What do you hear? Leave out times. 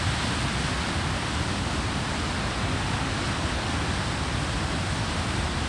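Water pouring over a weir: a steady, unbroken rushing noise with a deep low rumble beneath.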